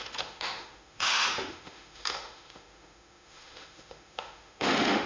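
A small plastic tool case being closed and handled on a metal workbench: several sharp plastic clacks, with the loudest near the end.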